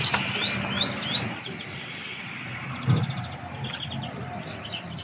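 Small birds chirping: a few short rising chirps, over a low steady background rumble, with a soft thump about three seconds in.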